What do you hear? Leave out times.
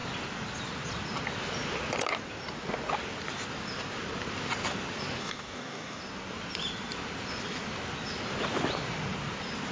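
Camping utensils and small tools clicking and knocking against a clear plastic organiser box as they are handled, lifted out and put back.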